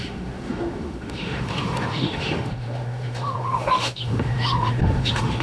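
Birds chirping over a low steady hum, with one sharp click about four and a half seconds in.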